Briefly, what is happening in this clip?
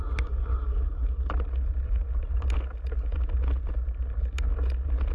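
Mountain bike riding down a dirt singletrack: tyre noise and frequent clicks and rattles from the bike over bumps.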